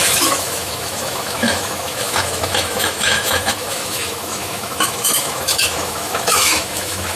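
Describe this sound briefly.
Water poured from a steel tumbler into mutton curry cooking in an aluminium kadai.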